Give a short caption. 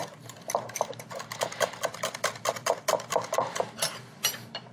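Wire whisk clicking and scraping against a glass bowl as a thick sauce is whisked.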